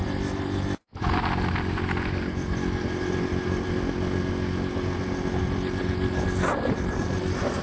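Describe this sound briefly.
Motorcycle engine running at a steady cruising speed, with wind and road noise.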